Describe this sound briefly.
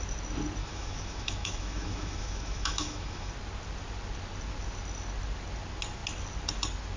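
Computer mouse buttons clicking.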